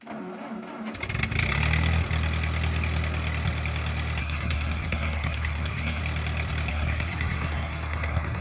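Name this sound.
tractor engine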